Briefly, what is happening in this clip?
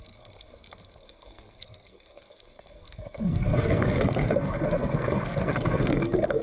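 Scuba breathing heard underwater.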